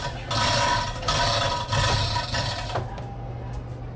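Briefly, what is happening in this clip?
Manual chain hoist being worked by its hand chain to lower a heavy load.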